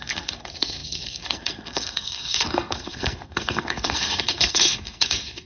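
A sticker seal being peeled off a paper envelope and the envelope opened by hand: paper crinkling and tearing with irregular crisp ticks, the loudest crackle a little under two and a half seconds in.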